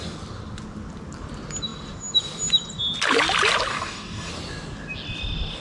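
Birds calling with thin, high whistled notes over faint outdoor background noise. About three seconds in comes one short, loud splash as a small bass is let go back into the water.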